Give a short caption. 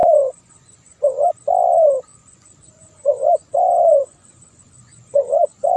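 Spotted dove cooing over and over, in short phrases of several low, rounded coos separated by brief pauses.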